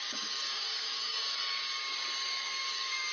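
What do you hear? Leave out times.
Handheld trim router running at high speed while routing wood, a steady high whine over a hiss.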